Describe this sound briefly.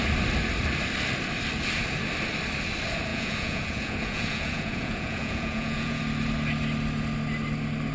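Outboard motor of a dive boat running steadily at speed, with a low, even hum under the rush of wind and water.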